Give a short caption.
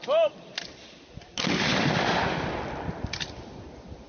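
Trap shooting with shotguns.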